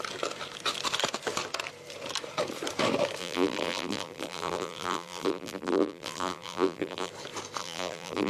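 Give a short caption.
Close-miked biting and chewing of hard ice chunks coated in matcha powder: a dense, irregular run of crisp, loud crunches.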